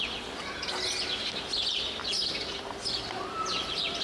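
Small birds chirping, many short high chirps in quick, uneven succession, over a faint steady hum.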